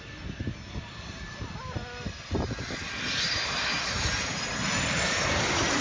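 Twin-engine jet airliner on final approach, its engine noise growing louder as it comes in low overhead. From about three seconds in, a rising rush of jet noise with a high turbine whine builds to its loudest near the end.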